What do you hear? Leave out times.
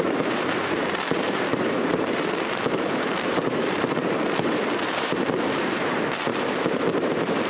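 Aerial fireworks display: a dense, continuous barrage of shell bursts and crackling, many bangs in quick succession with no pause.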